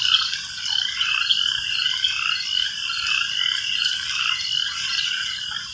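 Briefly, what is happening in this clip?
A steady chorus of frogs croaking, many calls overlapping without a break.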